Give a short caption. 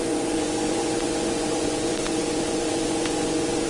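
Small helicopter in low, slow flight, heard from the cockpit: a steady hiss of rotor and engine noise with a constant hum of several even tones, unchanging throughout.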